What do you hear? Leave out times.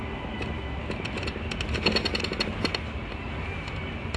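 City bus driving, heard from inside the cabin: a steady low engine and road rumble.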